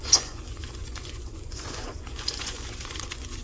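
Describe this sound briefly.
Hands squeezing and crumbling crushed, dyed baking soda blocks: a dense, steady crunching and crackling with scattered sharper cracks.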